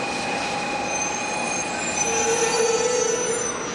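700 series Shinkansen train rolling slowly into the platform and drawing to a stop, with a steady whine at several pitches that swells for a moment about halfway through.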